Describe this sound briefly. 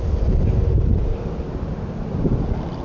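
Wind buffeting the microphone in irregular gusts, with an electric RC truck driving on loose dirt underneath.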